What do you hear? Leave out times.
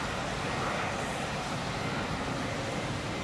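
Embraer 190's twin turbofan engines at takeoff thrust during the takeoff roll: a loud, steady jet engine noise with a faint high whine over it.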